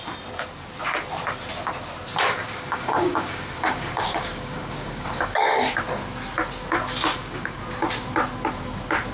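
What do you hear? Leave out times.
Chalk writing on a chalkboard: an irregular run of sharp taps and short scratches as letters are written.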